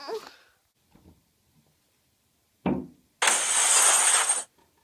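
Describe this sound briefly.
A thump.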